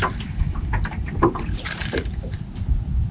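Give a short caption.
Low, steady wind noise on the microphone and water lapping against a boat hull.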